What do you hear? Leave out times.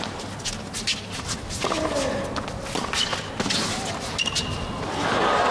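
Tennis rally.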